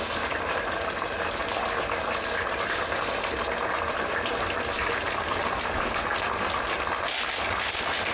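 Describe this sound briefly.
Zirvak for plov (lamb, carrots and onions in water) boiling hard in a stainless steel pot: steady bubbling with a continual crackle of small pops and a few louder ones.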